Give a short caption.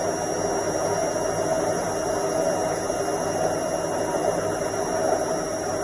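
Indesit front-loading washing machine on its spin cycle: a steady whirring hum with a thin high whine over it.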